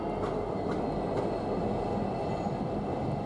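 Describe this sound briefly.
Two Norfolk Southern diesel locomotives passing slowly.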